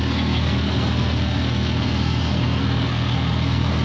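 Steady low engine drone and road noise of a moving vehicle heard from inside the cabin, with wind rushing through an open window.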